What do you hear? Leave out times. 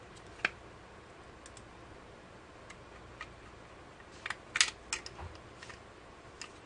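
Small screwdriver and screws on a metal laptop hard-drive caddy: scattered light clicks and taps of metal on metal as the drive is screwed into its caddy.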